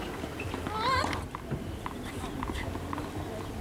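A person's voice gives two short wavering cries on a tennis court, the second rising in pitch, followed by a few faint light taps.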